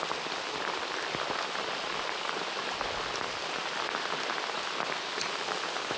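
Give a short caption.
Heavy rain lashing down on a river surface: a steady hiss, with many individual drops ticking close by.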